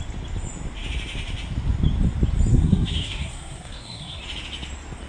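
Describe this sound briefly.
Birds calling outdoors over wind rumbling on the microphone.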